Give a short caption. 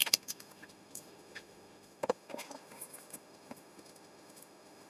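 Mostly near silence, broken by a few faint sharp clicks.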